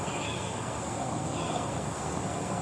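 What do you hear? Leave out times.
Steady high-pitched insect drone, with a few short, falling bird chirps over it.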